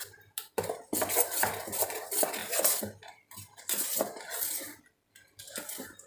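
Metal spoon stirring thick rice-flour batter in a stainless steel bowl, scraping and clinking against the metal in repeated strokes, with a brief pause about four and a half seconds in.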